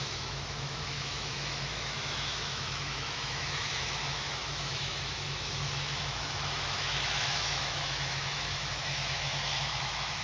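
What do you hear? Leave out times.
Two Rolls-Royce Trent 700 turbofans of an Airbus A330-200 running steadily at low taxi power as the airliner rolls slowly: a constant jet drone with a steady low hum underneath.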